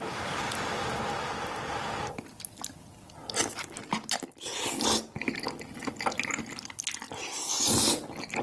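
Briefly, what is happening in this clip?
Close-miked mukbang eating sounds.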